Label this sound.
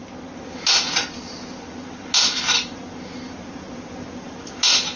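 plate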